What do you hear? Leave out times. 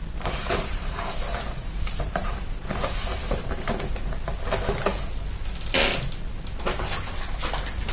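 Food packaging handled on a table: a cardboard biscuit box and a plastic-wrapped bread package rustling.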